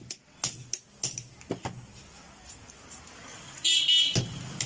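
Sharp metallic knocks of a steel rod driving a churn motor's stator out of its housing, struck around the edge a few at a time, with a louder, longer metallic clatter about three and a half seconds in.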